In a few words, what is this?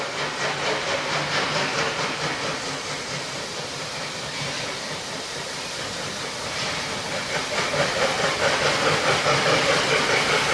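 steam locomotive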